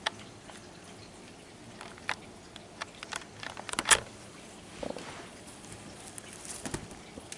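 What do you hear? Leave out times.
Scattered light taps and rustles of a Bengal kitten pouncing on and batting a feather wand toy on a textured bedspread.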